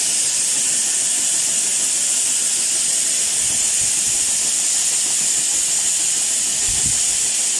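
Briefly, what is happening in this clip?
Grain running by gravity out of a grain silo.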